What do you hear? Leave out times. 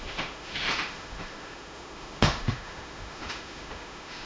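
Household handling noises at a kitchen counter: a few short clatters.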